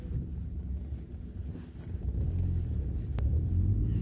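Car driving, heard from inside the cabin: a steady low road-and-engine rumble that grows louder about two-thirds of the way through. A single brief click comes near the end.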